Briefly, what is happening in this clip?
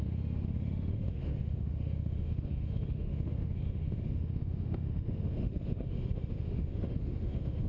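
Harley-Davidson touring motorcycle's V-twin engine running steadily at cruising speed, heard from the rider's seat with wind and road noise mixed in.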